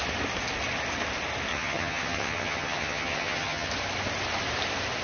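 Steady rain falling: an even, continuous hiss with scattered faint drop ticks.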